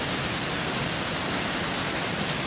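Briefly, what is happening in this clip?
Steady, even hiss of a thunderstorm's rain and wind, with no thunderclap.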